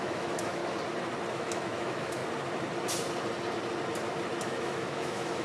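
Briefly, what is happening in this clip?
GE diesel-electric locomotive running during shunting, a steady engine hum with a few light clicks.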